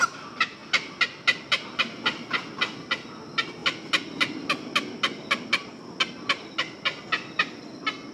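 Flamingos calling: a run of short, nasal honks about three a second, with a couple of brief pauses, over a faint steady high-pitched tone.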